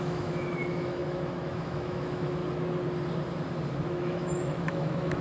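Local electric multiple unit at a station platform, its onboard equipment giving a steady electrical hum with several fixed tones. Two faint clicks come about four and a half seconds in.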